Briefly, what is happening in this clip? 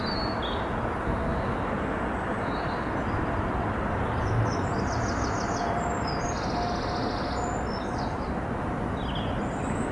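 Small birds chirping and twittering, with a couple of quick rattling phrases, over a steady low background rumble.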